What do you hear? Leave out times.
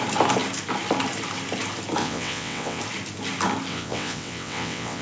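Oil sizzling steadily in a metal kadai as chana dal, urad dal, cumin and mustard seeds fry on low flame, with a spatula stirring and scraping through them.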